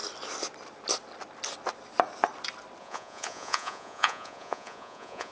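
Close-up chewing and mouth sounds of a person eating a mouthful of simmered chicken and rice, with scattered small clicks from utensils and dishware.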